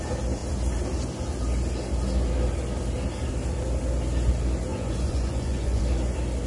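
Steady low hum and hiss of background noise with no distinct events.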